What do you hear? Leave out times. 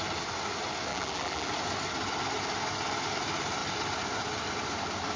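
Two-wheel power tiller's single-cylinder diesel engine running steadily as it pulls a trailer along a road.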